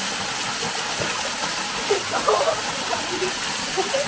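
Small waterfall pouring into a rock pool: a steady rush of falling water splashing onto the pool's surface.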